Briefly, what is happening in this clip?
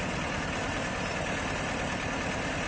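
Kartar 4000 Crop Cruiser combine harvester running under load as it cuts and threshes the crop: its engine and threshing machinery make a loud, even noise.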